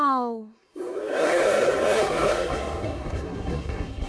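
A short pitched tone rises and falls; then, about a second in, a steam locomotive whistle sounds a chord of several notes over hissing steam for about two seconds, followed by continuing steam hiss and rumble.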